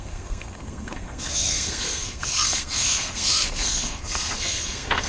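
Repeated rasping rubs, roughly two a second, starting about one and a half seconds in: a carbon fishing pole sliding back through the hands and over its roller while a hooked carp is being played.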